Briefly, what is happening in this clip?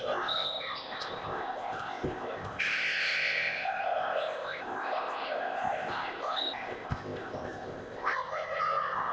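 A basketball dribbled and bouncing on a gym's hardwood floor, repeatedly, during play, with players' and spectators' voices in the echoing hall.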